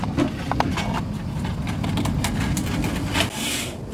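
Knife-grinding belt grinder running with a steady low hum. Light clicks and knocks come in the first second or so, then two short hissing rushes near the end.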